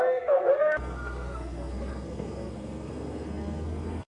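A race announcer's voice for about the first second, then a steady low rumble of a stock race car's engine idling.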